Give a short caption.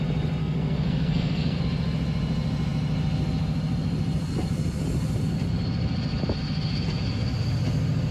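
Chiltern Railways Class 68 diesel locomotive's V16 engine working hard as it hauls its coaches away, a deep steady engine note with a thin high whine.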